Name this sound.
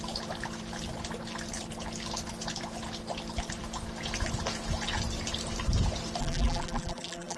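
background noise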